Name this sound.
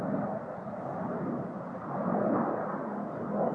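jet aircraft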